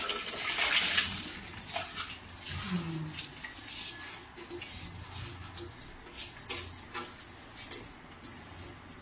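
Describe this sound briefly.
Rice being tipped from a scoop into a large aluminium pot of boiling water.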